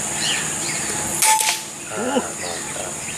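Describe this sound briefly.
A steady high insect drone.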